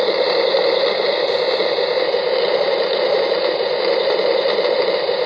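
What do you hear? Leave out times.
Rain falling steadily, an even hiss of many drops with no let-up.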